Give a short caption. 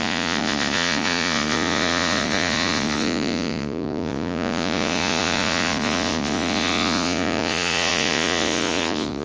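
Cruiser motorcycle doing a burnout.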